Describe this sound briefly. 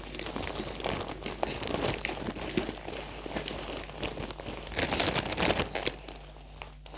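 Plastic bag of potting soil crinkling as it is tipped and shaken, with soil pouring into a plastic pot.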